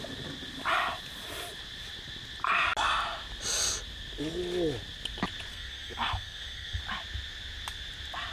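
Steady high drone of forest insects, with several short noises scattered through it and one brief call, rising then falling in pitch, about four seconds in.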